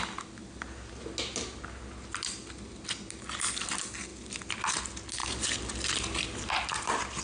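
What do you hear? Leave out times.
Slime being squished, pressed and pulled apart by hand, making a run of irregular sticky pops and crackles.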